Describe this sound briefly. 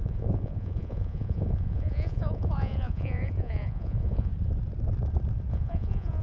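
Wind buffeting the microphone in a steady low rumble, high up on a parasail.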